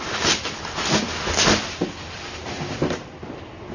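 Plastic bubble wrap rustling and crinkling as a boxed action-figure set is pulled out of it, in several short crackles, going quieter over the last second.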